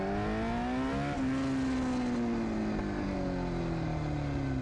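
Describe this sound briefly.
Yamaha YZF600R inline-four running through a Two Brothers C2 exhaust, heard right beside the muffler while riding.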